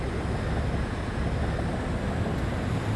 Financial District, San Francisco, CA, USA - Financial
Field recording from the 6th floor garden of a financial district building.